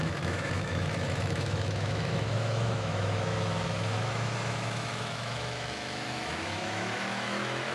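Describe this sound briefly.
Supercharged engine of a two-wheel-drive pulling truck at full throttle, dragging a weight-transfer sled.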